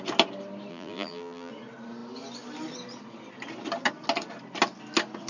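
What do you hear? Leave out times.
A wooden slatted swing being handled and fitted with its rope.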